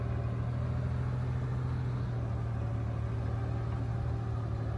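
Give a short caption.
Bulldozer's heavy diesel engine running at work, its low hum shifting in pitch and level.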